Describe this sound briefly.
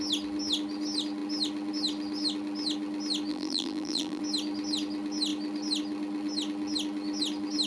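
Baby chicks peeping.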